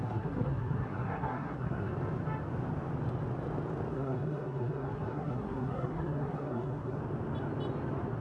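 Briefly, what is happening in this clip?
Steady traffic noise of dense motorbike and scooter traffic on a city street, with engines running and tyres on the road, heard from among the traffic.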